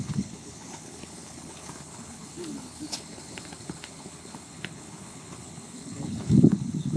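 Steady outdoor hiss with a few faint clicks, then low rumbling bursts of noise about six and a half seconds in.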